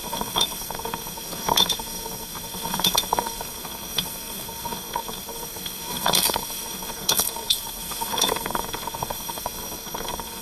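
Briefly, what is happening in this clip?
Underwater sound beside a boat's hull: a steady hiss with a faint hum, and scattered sharp clicks and knocks of water and bubbles against the hull.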